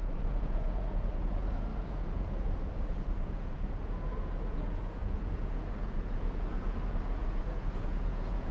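Steady low rumble with a faint hiss: the background ambience of a large indoor prayer hall.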